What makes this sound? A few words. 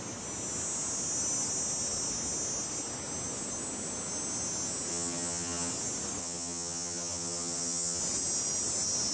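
cicada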